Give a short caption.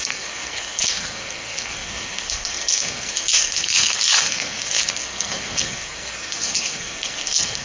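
Trading-card pack wrappers crinkling and tearing as packs are opened and handled.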